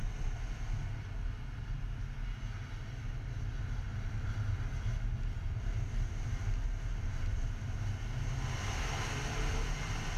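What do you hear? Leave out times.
Alfa Romeo cars running on a race circuit.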